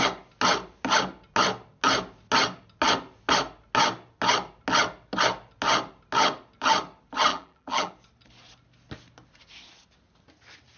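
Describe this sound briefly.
A hand file rasping along the edge of an old meat cleaver as it is sharpened.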